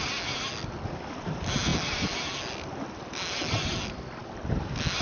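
Fishing reel whirring in short bursts about once a second as a rod is worked against a hooked yellowtail kingfish, over wind buffeting the microphone.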